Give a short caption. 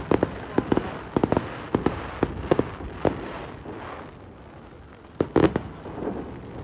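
Aerial fireworks bursting in dense, rapid crackling volleys.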